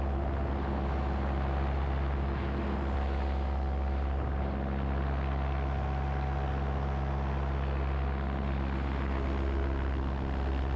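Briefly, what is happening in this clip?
Paramotor engine and propeller running steadily in flight.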